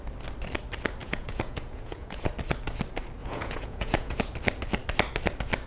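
Tarot deck being shuffled by hand: a continuous run of quick, irregular card clicks.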